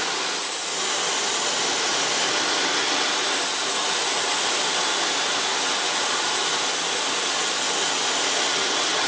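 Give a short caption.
Homemade turbojet built from a Volvo TD04HL-13G turbocharger running steadily: a loud, even rush with a high whine that drifts slowly in pitch.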